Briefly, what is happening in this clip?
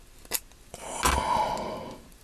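Scattered clicks, taps and rustles of small plastic model parts, fine wire and metal tweezers being handled on a workbench.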